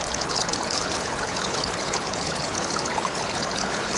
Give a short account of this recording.
My favourite place: a valley with small river. Three parts recording. First part is atmosphere of the place, in the second part mics are right on a tiny ice of river and third part - contact mics on iced branch